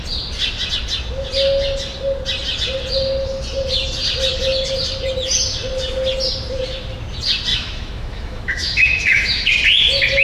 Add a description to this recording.
early birds at riad Denis Maisson, (Sony PCM D50, Primo EM172)